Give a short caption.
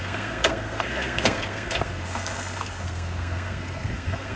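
Land Rover Discovery's engine running steadily at low revs as the 4x4 crawls over rough, rutted ground.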